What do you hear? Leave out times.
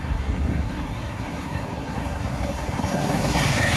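Road traffic engines: a steady low engine hum.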